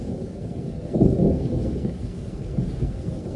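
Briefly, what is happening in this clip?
Rolling thunder with rain.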